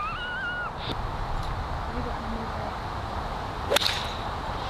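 Golf iron striking the ball off the tee: one sharp crack about three and a half seconds in, over steady wind noise on the microphone.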